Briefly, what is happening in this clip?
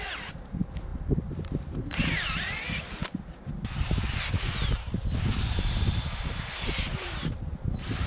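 Cordless drill turning an auger bit to bore a hole in the ground.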